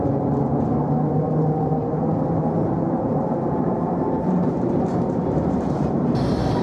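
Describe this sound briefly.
Running noise of an old freight tram heard from on board.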